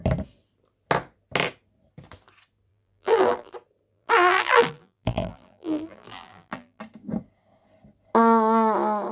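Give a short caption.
Trumpet played by a beginner.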